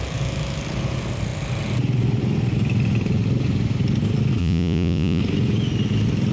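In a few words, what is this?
motorcycle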